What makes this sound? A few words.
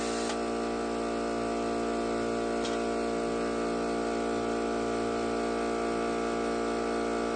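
drill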